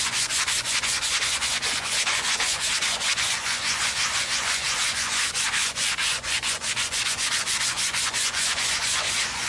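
80-grit sanding block rubbed by hand over a spackled model-airplane wing, scratching in rapid back-and-forth strokes, with a brief let-up about nine seconds in.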